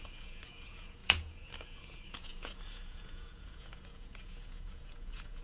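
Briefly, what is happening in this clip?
Trading cards being flipped through by hand: faint sliding and rustling of card stock.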